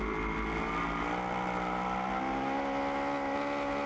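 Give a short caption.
2016 Aprilia Tuono V4 1100 Factory's V4 engine at full track pace through a baffled Austin Racing GP1R exhaust, heard from the rider's seat.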